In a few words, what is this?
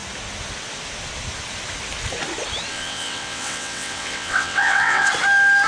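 rooster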